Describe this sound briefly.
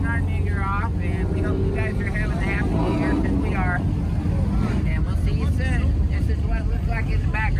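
People talking over the steady low rumble of car engines running.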